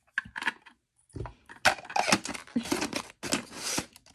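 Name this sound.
plastic lightstick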